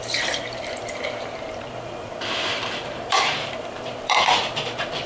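Milk poured from a glass measuring cup into a glass mason jar, a soft liquid filling sound. It is followed by sharp knocks of glass on the stone counter about three seconds in and again a second later.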